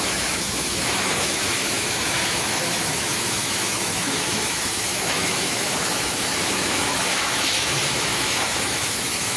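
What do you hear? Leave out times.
Steady, even din of a garment factory sewing floor, with many industrial sewing machines running at once.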